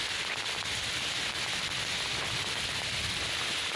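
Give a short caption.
Rain falling steadily, a hiss with many separate drops ticking sharply close by.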